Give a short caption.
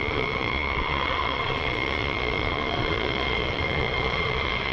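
F-15E Strike Eagle jets taxiing on their twin Pratt & Whitney F100 turbofans at low power: a steady high-pitched whine.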